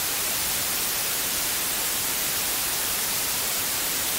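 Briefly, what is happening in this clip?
Loud, steady white noise: an even hiss, brightest in the highs.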